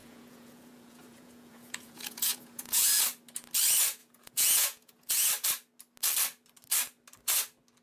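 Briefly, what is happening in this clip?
Steel camshaft retainer plate and its bolts being handled and started on a 5.3 LS engine block, with light metallic clicks and clinks.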